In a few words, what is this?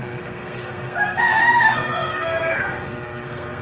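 rooster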